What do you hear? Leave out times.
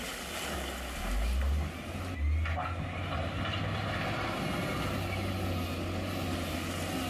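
Heavy diesel engine of earthmoving machinery running under load and revving, its deep rumble surging and easing again and again.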